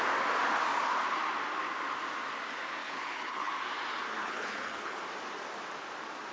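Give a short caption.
Road traffic passing close by.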